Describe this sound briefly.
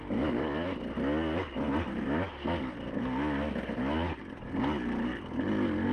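KTM 200 XC-W single-cylinder two-stroke enduro engine under way, revving up and down over and over as the throttle is worked on rough trail.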